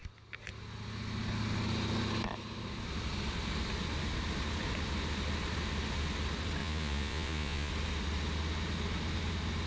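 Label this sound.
engine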